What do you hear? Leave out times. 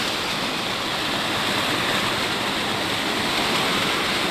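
Small stream tumbling fast down a steep rocky channel: a steady rush of white water.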